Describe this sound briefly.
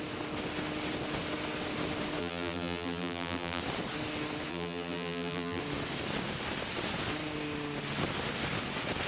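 An engine running steadily at speed under a wash of wind and rushing noise.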